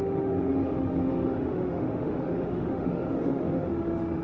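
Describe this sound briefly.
Tram running along its track, heard from inside the car: a steady rumble of wheels on rails with a low motor hum.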